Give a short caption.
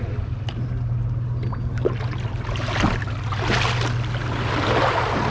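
Motorboat under way: a steady low engine hum with water rushing and splashing against the hull.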